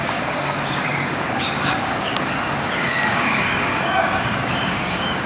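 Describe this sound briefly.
Scattered bird calls and short chirps over steady background noise.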